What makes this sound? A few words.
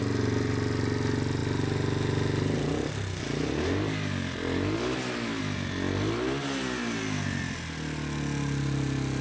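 motorcycle engine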